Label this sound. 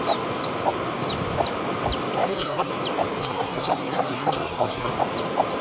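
chick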